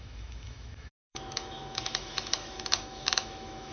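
Long acrylic stiletto fingernails tapping, a run of sharp clicks in small clusters over a faint steady hum.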